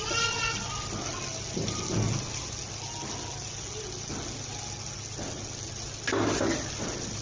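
Steel ladle stirring tomato puree into frying onion masala in an aluminium kadai, with a faint sizzle and wet stirring. About six seconds in, two loud knocks close together, the ladle striking the pan.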